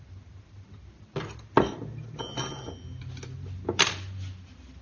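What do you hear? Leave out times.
Kitchenware being handled on a counter: a few sharp knocks and clinks.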